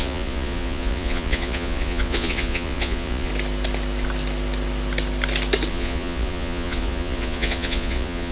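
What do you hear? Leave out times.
Computer keyboard typing in irregular bursts of keystrokes, over a steady low electrical hum.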